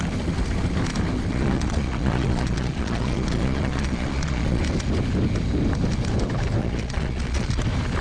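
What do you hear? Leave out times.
Mountain bike rolling over a rough dirt and gravel trail: the knobby front tyre crunching over stones and the bike rattling in a continuous, dense clatter of quick irregular knocks.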